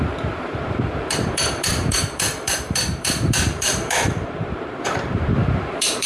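Steel L-shaped bar striking metal parts at a motorcycle's rear wheel hub and brake lever: about a dozen quick, ringing metal-on-metal taps at roughly four a second, then a single tap and a short cluster of three or four near the end.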